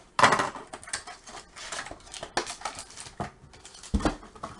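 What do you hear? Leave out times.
Foil wrapper of a hockey card pack being torn open and crinkled, with cards and packaging handled: irregular tearing and rustling throughout, and a couple of soft thumps on the table.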